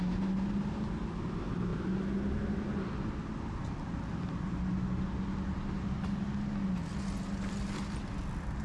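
Motor vehicle engine running close by on the street, a steady hum that drops away about six and a half seconds in, over a low rumble of wind on the microphone.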